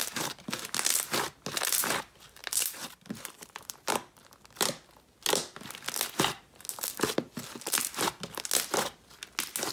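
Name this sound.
slime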